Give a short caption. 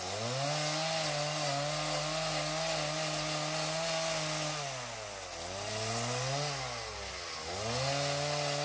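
Chainsaw cutting through a wooden board at high speed.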